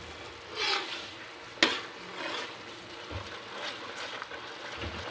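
A metal spoon stirs and scrapes coconut milk that is bubbling and sizzling in a metal pan, as it is cooked down into toasted coconut. The spoon clinks sharply against the pan about one and a half seconds in.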